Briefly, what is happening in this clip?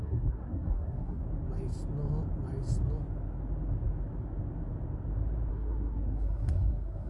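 Steady low rumble of tyre and engine noise inside a car cabin, driving on a snow-covered highway.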